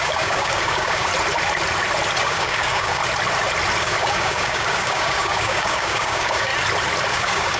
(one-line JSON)
{"title": "Austin, TX, USA - Gurgling Spring & Faint Conversation", "date": "2015-08-17 07:30:00", "description": "Recorded with a Marantz PMD661 and a pair of DPA4060s.", "latitude": "30.28", "longitude": "-97.78", "altitude": "171", "timezone": "America/Chicago"}